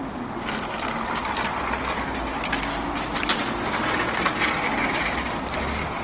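Eggs being cracked on the rims of egg-bread moulds: a few short, sharp shell cracks and taps, the loudest about four seconds in, over a steady background of outdoor street noise.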